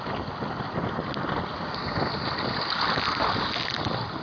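Wind buffeting the microphone of a camera mounted on a sea kayak's bow, with choppy water splashing against the hull. About three seconds in, a louder rush of water as a wave washes over the bow.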